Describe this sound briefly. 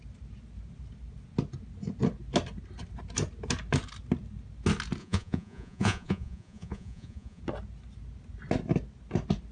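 Hard plastic clicks and taps as a toy TIE Fighter is put back together by hand, its parts snapping and knocking against each other.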